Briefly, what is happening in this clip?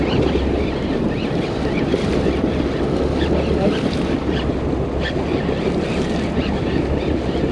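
Sound on a fishing boat at sea: a steady low drone, water sloshing against the hull and wind on the microphone.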